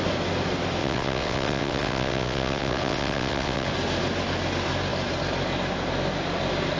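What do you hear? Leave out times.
John Deere 8960 tractor's Cummins six-cylinder turbo diesel idling steadily just after a cold start, having sat for about a year.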